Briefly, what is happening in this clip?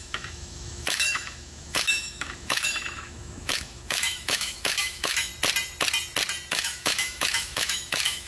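Jag Arms GMX1B Hi-Capa green-gas blowback airsoft pistol firing a string of shots, each a sharp crack with the slide cycling.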